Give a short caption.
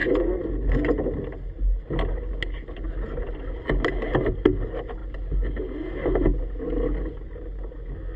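Choppy river water slapping and splashing against an inflatable boat's tube.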